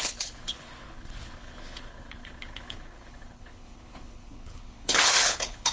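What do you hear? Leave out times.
Spoon clinking and scraping against spice containers and a stainless steel pot as dry seasonings are measured in. The rattling clicks come in bursts.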